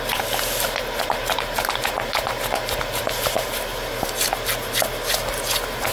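Soft rubbery Nee-doh squishy toys being squeezed and kneaded in the hands, the stretchy skin giving irregular small sticky clicks and crackles, thickest in the first few seconds and thinning out later.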